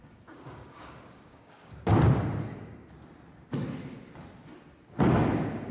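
Aikido breakfalls: a thrown body hits foam mats with a heavy slapping thud three times, about one and a half seconds in, a lighter one near the middle, and again about four and a half seconds in, each trailing off in the hall's echo.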